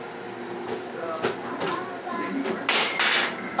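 Low, indistinct chatter of small children and adults in a room, with a brief, louder sharp burst about three seconds in.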